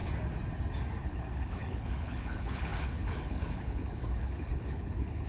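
Norfolk Southern freight train's covered hopper cars and a tank car rolling past at close range: a steady heavy rumble of steel wheels on rail, with a few brief clanks.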